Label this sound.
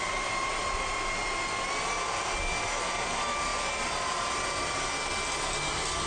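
vacuum cleaner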